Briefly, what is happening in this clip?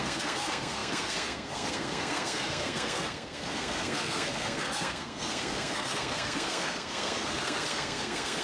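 Steel wheels of passing railway wagons rolling over a bolted rail joint at close range.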